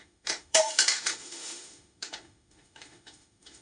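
Plastic hair-product bottles and aerosol cans being handled and set down: a cluster of sharp knocks and clatter about half a second to a second in, then a few lighter clicks.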